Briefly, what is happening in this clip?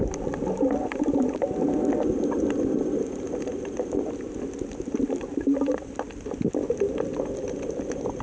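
Muffled underwater gurgling and sloshing of water around a submerged camera.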